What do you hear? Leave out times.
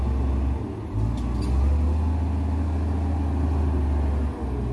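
Komatsu D58E crawler bulldozer's diesel engine running steadily as the machine moves and pushes soil.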